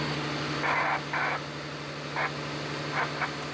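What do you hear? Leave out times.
Fishing boat's engine running steadily with a low hum.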